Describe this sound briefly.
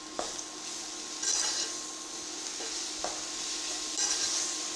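A spoon stirs a saucepan of frying onions, peppers, pineapple and spices over a soft, steady sizzle, knocking against the pot several times at uneven intervals. The sugar-and-spice mixture is caramelising in the oil.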